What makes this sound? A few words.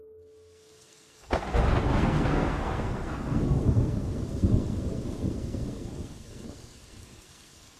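thunderstorm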